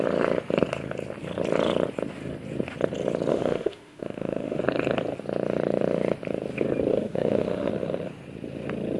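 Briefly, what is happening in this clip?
Orange tabby cat purring steadily and closely while its head is stroked.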